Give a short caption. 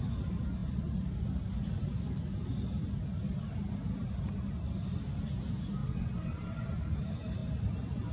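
Steady insect chorus: a continuous high-pitched whine with a pulsing, trilling buzz just below it, unchanging throughout, over a low rumble.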